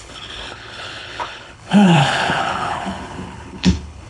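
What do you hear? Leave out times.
Light clicks and taps of wooden Jenga blocks being nudged and pushed in a tower.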